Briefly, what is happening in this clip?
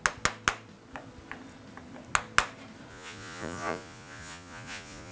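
Wooden mallet tapping a thin chisel into softwood pine to chop out the waste of a groove.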